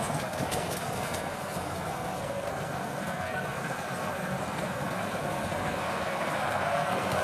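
A miniature 7¼-inch gauge diesel-outline locomotive's engine running steadily as the train rolls along, with the wheels rumbling on the rails.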